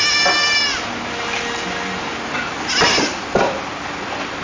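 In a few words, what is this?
goat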